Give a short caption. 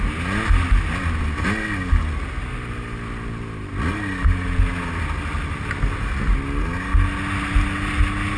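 Yamaha Nytro snowmobile's four-stroke three-cylinder engine revving up and down with the throttle while riding through deep powder.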